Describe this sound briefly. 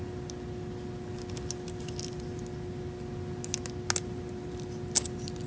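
Small steel pistol parts clicking and ticking against each other as the trigger bar is worked loose from the sear housing by hand. There are scattered light clicks.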